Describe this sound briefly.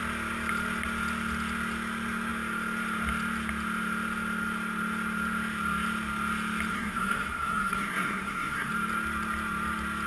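ATV engine running at a steady cruising speed, a constant drone. Several short sharp clicks or knocks come at irregular moments.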